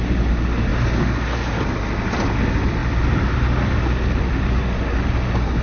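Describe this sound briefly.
1995 Land Rover Discovery's 200Tdi 2.5-litre turbodiesel four-cylinder running steadily as the truck drives slowly along a dirt track, with wind noise on the microphone.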